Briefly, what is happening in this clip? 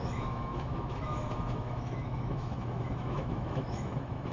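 Metra bilevel commuter cars rolling slowly and drawing to a stop: a steady train rumble that fades, with wheel clicks and light squeal from the rails.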